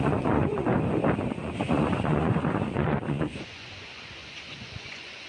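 Strong storm wind gusting through trees and buffeting the microphone. It drops to a quieter, steady rush about three and a half seconds in.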